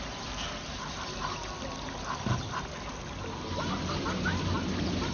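Water trickling and sloshing in a shallow pond. About three and a half seconds in, louder splashing sets in as a black swan bathes.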